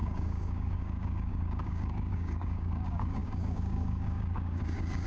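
Benelli TRK 502X parallel-twin motorcycle engine idling steadily while stopped at a checkpoint.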